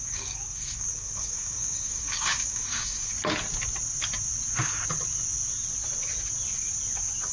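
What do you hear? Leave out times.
Scattered knocks, taps and dull thumps as a plastic-pipe eel trap is shaken and knocked over a bucket to free sticky eels that will not pour out.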